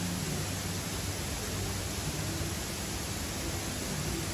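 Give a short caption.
Water pouring down a large artificial waterfall.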